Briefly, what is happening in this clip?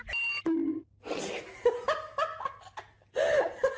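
People laughing.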